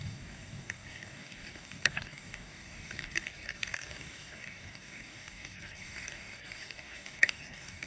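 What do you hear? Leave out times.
Steady rain falling on a wet street, with scattered sharp ticks of raindrops striking the camera housing.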